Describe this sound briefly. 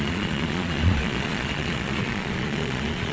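Busy city street traffic: a steady rumble of engines and tyres.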